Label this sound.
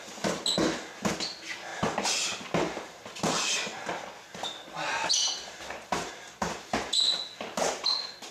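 boxing gloves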